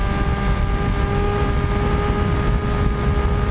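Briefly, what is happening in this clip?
Electric motor and pusher propeller of an AXN Floater-Jet RC foam plane in flight, heard from a camera on the airframe: a steady whine with even overtones and a thin high tone, over rumbling wind noise.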